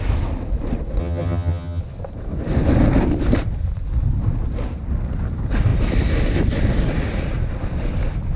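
Wind buffeting the camera's microphone while a snowboard slides through deep powder snow, the hiss of the board in the snow swelling twice, about two and a half and five and a half seconds in.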